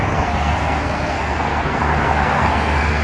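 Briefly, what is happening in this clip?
Interstate 90 expressway traffic passing below, a steady wash of tyre and engine noise.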